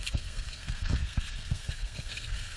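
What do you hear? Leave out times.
Muffled underwater rumble from a camera held in shallow river water.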